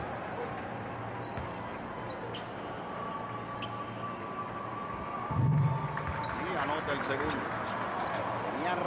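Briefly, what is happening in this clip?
Basketball thudding during free throws.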